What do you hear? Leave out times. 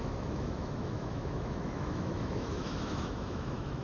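Steady, deep rushing of wind buffeting the microphone, mixed with surf washing on the shore.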